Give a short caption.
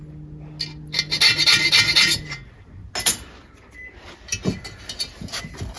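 Two-stroke piston ring end being hand-filed with a flat file to open up a ring gap that is too tight.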